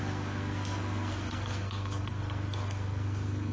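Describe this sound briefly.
A steady low mechanical hum fills the room.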